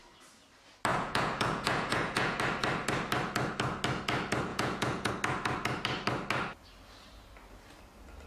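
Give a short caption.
Small hammer striking the staples that hold the mesh onto a wooden screen-printing frame, driving them flush.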